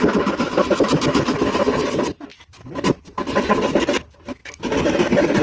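Hand saw cutting through a wooden leg of a plant stand, with quick back-and-forth rasping strokes. The sawing runs steadily for about two seconds, stops briefly, then picks up again in shorter runs.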